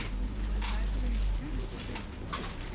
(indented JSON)
{
  "title": "frankfurt a. main, bergerstr, drugstore",
  "date": "2010-06-18 19:14:00",
  "description": "inside a busy drugstore in the morning time\nsoundmap d - social ambiences and topographic field recordings",
  "latitude": "50.13",
  "longitude": "8.71",
  "altitude": "128",
  "timezone": "Europe/Berlin"
}